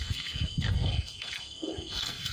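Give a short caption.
Soft, irregular splashes and trickles of a fishing lure being retrieved across the river surface, with scattered faint clicks and a steady faint high tone.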